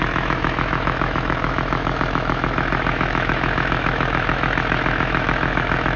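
A boat's engine running steadily with a regular, rhythmic throb.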